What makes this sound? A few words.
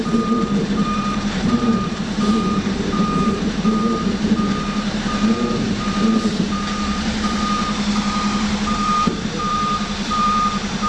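reversing alarm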